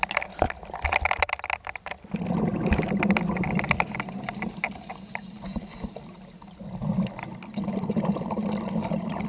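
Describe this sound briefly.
Scuba diver breathing through a regulator underwater.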